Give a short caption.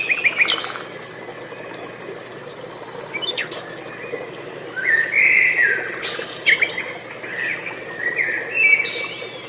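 A small songbird singing.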